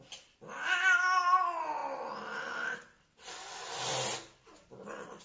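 Female cat caterwauling while being mated: a long wavering yowl that rises and falls over about two seconds, then a harsh, noisy outburst about a second later as she twists round on the male, and a shorter call near the end. This is the queen's typical cry during and at the end of mating.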